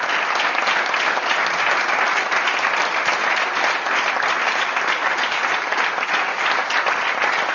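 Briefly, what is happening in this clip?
An audience applauding, long and steady.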